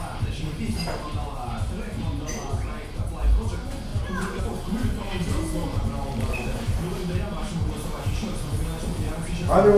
Tallinn Kopli station bar
coffee break in bar at kopli station.
Tallinn, Estonia